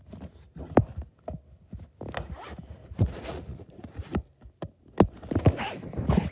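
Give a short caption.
Handling noise from a phone or camera held against the body.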